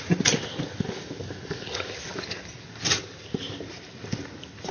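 Footsteps of people walking on a stone-paved alley: irregular soft steps and scuffs, with two louder sharp clicks, about half a second in and about three seconds in.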